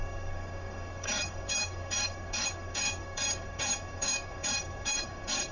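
FPV quadcopter's buzzer beeping at a steady, even rate of about two and a half high-pitched beeps a second, starting about a second in. The beeper has been switched on from the radio's beeper switch.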